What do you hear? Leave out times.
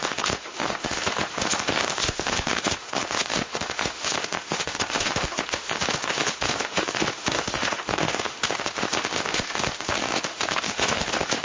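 A long red firecracker string (a firecracker belt) going off along its length in a rapid, unbroken chain of sharp bangs, dense and irregular like crackling, without a pause.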